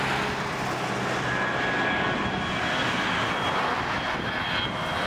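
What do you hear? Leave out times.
Airbus A320-200 airliner's twin turbofan engines at takeoff thrust as it lifts off and climbs past overhead. The steady loud jet engine noise carries high whining tones that slowly drop in pitch as it passes.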